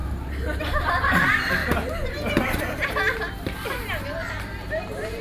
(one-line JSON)
{"title": "Shihfen Train Station, Pingxi District, New Taipei City - Firework", "date": "2012-11-13 15:44:00", "latitude": "25.04", "longitude": "121.78", "altitude": "179", "timezone": "Asia/Taipei"}